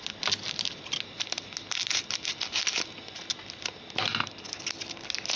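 Donruss Soccer 2015 foil card pack crinkling and tearing as it is ripped open: a run of sharp crackles, thickest around two seconds in, with the loudest burst about four seconds in.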